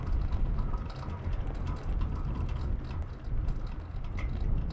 Srem, Lascada hotel driveway - flagpole
steel wire blasting at the flagpole in strong gushes of wind.
Śrem, Poland